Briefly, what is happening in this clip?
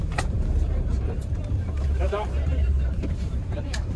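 Deep, steady rumble of a Mercedes-Benz OH 1526 tour bus's diesel engine, heard from inside the driver's cab as the bus drives off.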